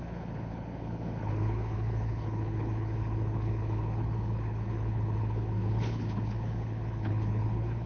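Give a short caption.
Diesel engines of a Mahindra tractor and a JCB 3DX backhoe loader running side by side.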